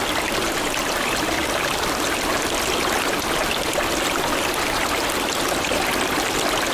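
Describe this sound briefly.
Steady rushing of a river flowing over stones, even throughout.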